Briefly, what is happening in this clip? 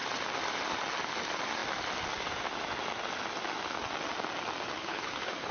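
Heavy rain falling steadily on the ground, with runoff water running through an earthen ditch and over small stone check dams.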